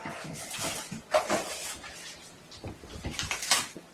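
Kittens scampering and play-fighting on a mat and among toys: irregular light thumps, scrabbles and rustles. Louder clacks come about one and a half seconds in and again after three seconds.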